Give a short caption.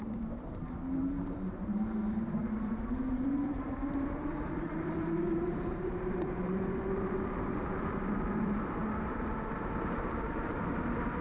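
Electric bike's hub motor whining.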